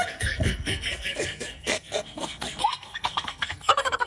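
Laughter: a run of short, rapid vocal bursts with quick rising pitch.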